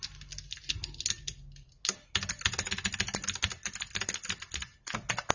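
Fast typing on clicky blue mechanical key switches of a T-Dagger Bermuda T-TGK312-BL keyboard, a dense run of key clicks starting about one and a half seconds in, with a brief pause near the end. The board has its bottom case off and rests on a mouse pad, and the typing is still loud.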